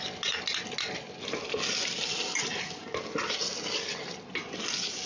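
Wooden spatula stirring cream into a thick, sizzling masala gravy in a pot, with several sharp knocks against the pot in the first second, then steady stirring and sizzling.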